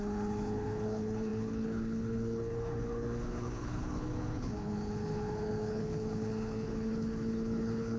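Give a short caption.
Toyota GT86 CS-Cup race car's flat-four boxer engine heard from inside the cockpit at full throttle.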